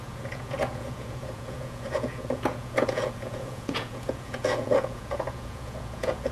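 A screwdriver backs out the screw of the plastic memory cover on a Toshiba Satellite laptop's underside, with faint scratching and scattered small clicks as the tool turns and small tools are handled.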